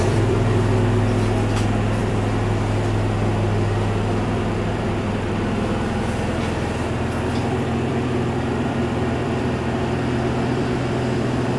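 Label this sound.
machine hum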